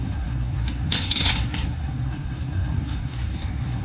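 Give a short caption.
A socket wrench ratcheting in short bursts of rapid clicks as the jack's mounting bolts are snugged down by hand, with no torque wrench, over a steady low hum.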